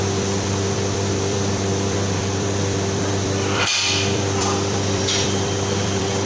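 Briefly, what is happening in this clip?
Steady low machine hum from running kitchen equipment, with a few sharp metal knocks and clanks as stainless steel refrigerators are handled.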